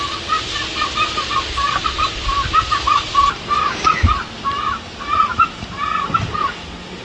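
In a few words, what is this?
chicken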